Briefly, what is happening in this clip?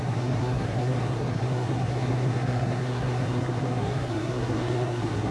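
Ultralight aircraft's piston engine and propeller running steadily at high power through a takeoff and climb, heard from inside the cockpit.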